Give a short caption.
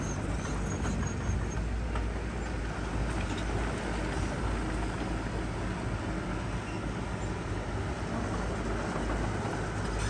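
Diesel engines of heavy earthmoving machinery running steadily, with a few sharp knocks through it.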